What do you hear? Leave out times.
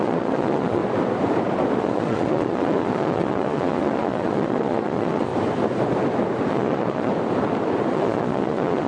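Steady rushing noise of wind and waves, even throughout, with no distinct engine tone.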